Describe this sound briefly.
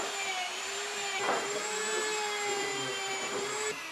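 An electric motor of a workshop machine running with a steady, slightly wavering whine.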